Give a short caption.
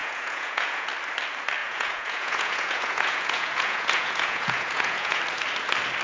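Congregation applauding.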